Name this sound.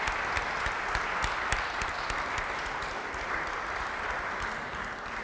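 applause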